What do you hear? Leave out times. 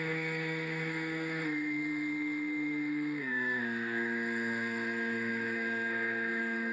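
Model aircraft's motor and propeller running, heard from the onboard camera as a steady pitched hum.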